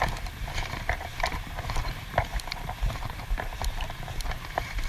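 Wind rumbling on an action camera's microphone, with irregular light crunches of footsteps in snow, about two a second.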